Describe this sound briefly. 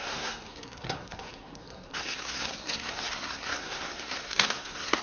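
A new panel air filter being unpacked by hand: its cardboard box and plastic wrapping crinkle and rustle in an irregular run of crackles.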